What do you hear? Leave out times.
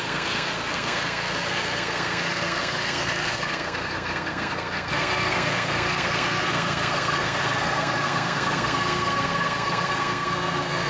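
Peterson Automated Swingblade Mill's engine running steadily with its 10-inch circular saw blade spinning.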